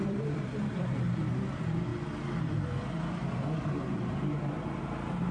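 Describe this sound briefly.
Motor vehicle engines running steadily, a mix of idling and slowly moving cars and motorcycles, with a low wavering engine hum.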